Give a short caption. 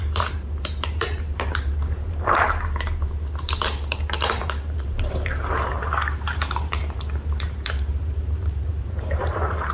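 Thick slime full of M&M's candies being squeezed, stretched and kneaded by hand: irregular sticky squelches, pops and clicks.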